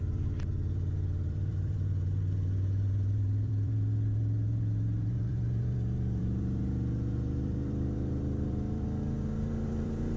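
Chevrolet Silverado 2500's 350 V8 heard from inside the cab, pulling steadily with its pitch slowly rising and no gear change. The automatic is not shifting up: the driver reckons it is stuck in about third.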